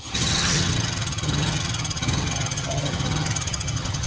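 A new motorcycle's engine starting about a third of a second in, loudest for the first half-second, then idling steadily with an even, rapid pulse.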